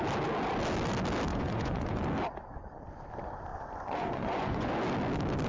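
Loud wind noise buffeting the microphone of a camera worn by a skier moving downhill. It eases for about a second and a half partway through, then comes back as strong.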